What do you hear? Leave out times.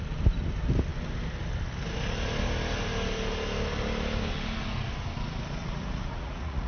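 Street traffic: a steady low rumble of cars and double-decker buses.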